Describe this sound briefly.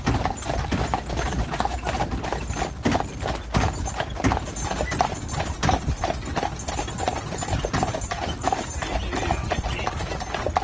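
Hooves of a pair of carriage horses clip-clopping steadily on a paved lane as they pull a horse-drawn carriage.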